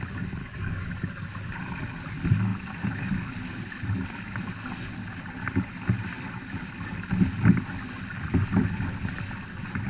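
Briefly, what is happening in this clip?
Wind buffeting the microphone over water rushing along the hull of a Nacra 6.0 catamaran under sail.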